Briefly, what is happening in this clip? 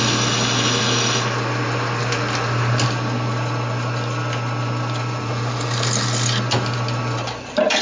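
Metal lathe running steadily.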